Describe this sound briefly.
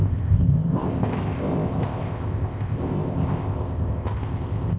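Straight-piped BMW M4 F82's twin-turbo inline-six accelerating hard through the gears, its pitch climbing in pulls and dropping at each upshift.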